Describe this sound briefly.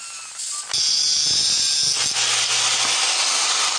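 Electric angle grinder with a cut-off disc cutting a metal door hinge in two.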